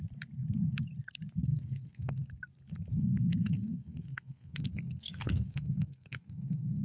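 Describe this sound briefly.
Muffled water sloshing and gurgling, heard underwater, with a low uneven rumble that swells and fades and scattered sharp clicks.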